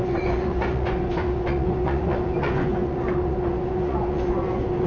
from LuzhuStation toGangshan Station, Trains traveling, Train crossing, Train broadcast message, Sony ECM-MS907, Sony Hi-MD MZ-RH1
路竹區 (Lujhu), 高雄市 (Kaohsiung City), 中華民國, 29 March 2012